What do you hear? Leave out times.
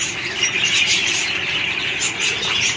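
Budgerigars chirping continuously, many short high calls overlapping in a steady chatter.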